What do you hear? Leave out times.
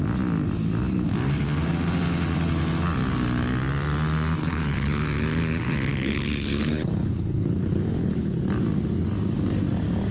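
ATV engines running and revving around a dirt arena, their pitch rising and falling over and over as the quads accelerate and back off.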